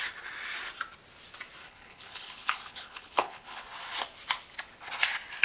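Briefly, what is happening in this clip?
Paperboard packaging of an iPhone dock being handled: a box sleeve slid off and the inner cardboard box opened, with rubbing and rustling and a scatter of small sharp clicks and taps.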